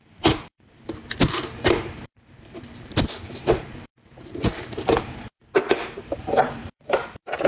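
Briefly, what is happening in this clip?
Packaged snack cups being set into clear plastic organizer bins.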